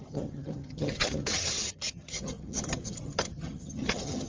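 Red adhesive tape being pulled off its roll with a ripping sound about one and a half seconds in, among shorter scrapes and rustles as it is pressed down over the top of an expanded polystyrene foam form block.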